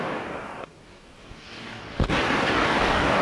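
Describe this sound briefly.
Five-million-volt artificial lightning discharges.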